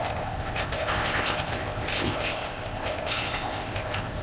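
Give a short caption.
Aluminium foil crinkling and crackling in irregular runs of small clicks.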